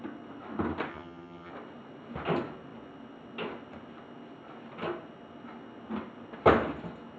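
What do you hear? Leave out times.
Laundry being handled by hand inside a tumble dryer's metal drum.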